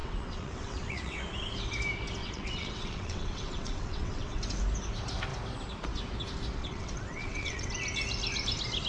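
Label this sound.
bird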